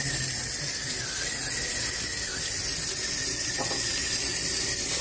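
Steady splashing of a stream of water falling onto wet concrete.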